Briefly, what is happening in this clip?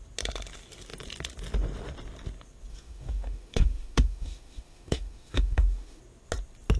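Hands crumbling and snapping slabs of dried reformed gym chalk: irregular crunching with scattered sharp snaps as the hard pieces break.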